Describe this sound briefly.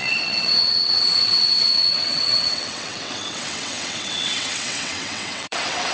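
Eastbound BNSF double-stack intermodal freight train rolling past, its wheels squealing in thin, high tones that come and go on the curve over the steady rumble of the cars.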